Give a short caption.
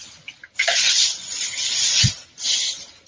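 Thin plastic bag rustling and crinkling as it is handled, in three bursts, with a couple of dull thumps between them.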